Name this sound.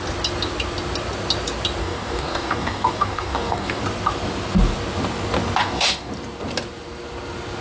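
kitchen utensils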